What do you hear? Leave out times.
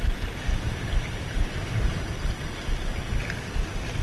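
Wind buffeting the microphone and water rushing past the hull of an Enterprise sailing dinghy under way.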